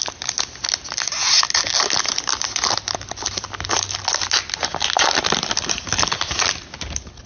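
A Fleer Showcase hockey card pack being torn open, its wrapper crinkling and tearing in a dense crackle that runs for about seven seconds and stops shortly before the end.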